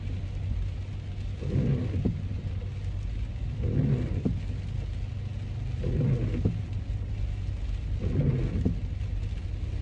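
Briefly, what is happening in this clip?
Inside a moving car in the rain.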